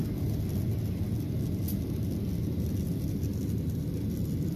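Steady low rumble of an airliner's jet engines and rushing airflow, heard from inside the passenger cabin during the climb after takeoff.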